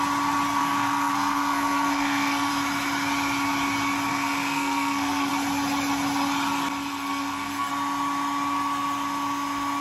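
Handheld hair dryer running steadily on wet hair: a constant motor hum over rushing air, a little quieter from about six and a half seconds in.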